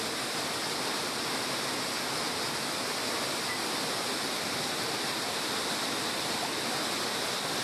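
Steady rush of a nearby waterfall, an even, unbroken roar of falling water.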